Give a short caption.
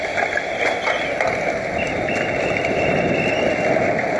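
Wind rushing over a helmet-mounted camera's microphone while riding a road bike at speed, mixed with road noise.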